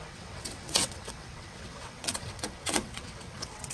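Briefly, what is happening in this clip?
Protective plastic film and tape on a 3D printer's front glass being handled and pulled, crinkling with about seven irregular sharp crackles.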